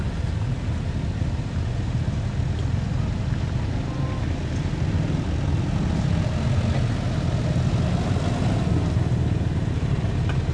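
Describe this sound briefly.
Cars and a small truck driving slowly past over a muddy, rutted dirt road: a steady low engine rumble.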